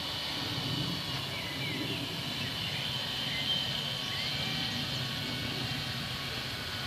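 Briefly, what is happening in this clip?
Outdoor ambience.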